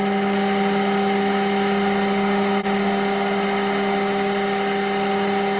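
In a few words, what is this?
lathe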